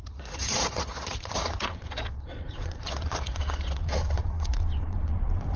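Scattered small metal clicks and rustles of hands handling bolts and tools in a car's engine bay, over a low rumble that grows louder toward the end.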